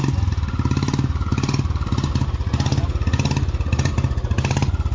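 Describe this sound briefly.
Restored 1980 Royal Enfield Bullet's single-cylinder four-stroke engine running.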